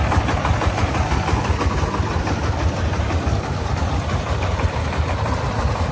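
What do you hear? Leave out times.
A small engine running steadily with a fast, even knocking beat: a mini tractor driving.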